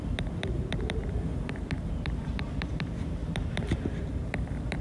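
Stylus tip tapping and clicking on a tablet's glass screen while numbers are handwritten: a run of quick, irregular sharp clicks, about three or four a second.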